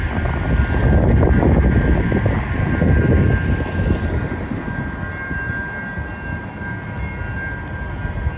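Wind gusting on the microphone, strongest in the first few seconds and easing off, over a steady high-pitched ringing tone.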